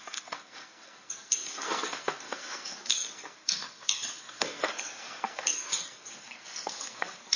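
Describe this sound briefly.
Stiff paper firework tubes clicking and knocking together as they are handled and packed, a dense, irregular patter of small taps.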